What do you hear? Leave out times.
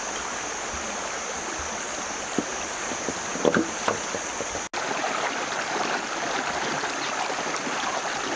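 Shallow rocky stream rushing and splashing over stones, a steady water noise.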